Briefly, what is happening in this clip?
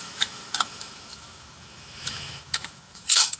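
Small plastic housing parts and circuit boards handled by hand.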